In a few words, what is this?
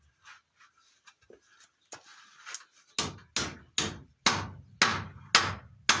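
hammer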